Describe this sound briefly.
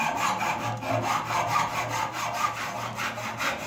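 Round file rasping across a hardwood axe handle, cutting grooves stroke by stroke.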